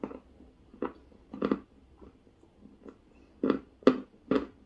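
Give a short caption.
A person biting into and chewing a piece of chalk-and-clay cake close to the microphone.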